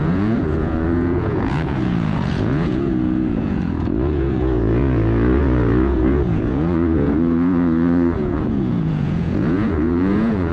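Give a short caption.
Motocross dirt bike engine heard from on board the bike, revving up and dropping back again and again as the rider accelerates and rolls off along the track.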